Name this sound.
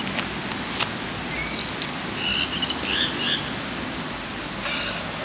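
bird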